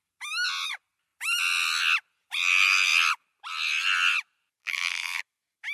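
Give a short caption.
Chimpanzee screaming.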